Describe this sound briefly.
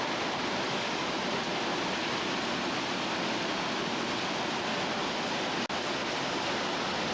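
Hurricane wind and heavy rain.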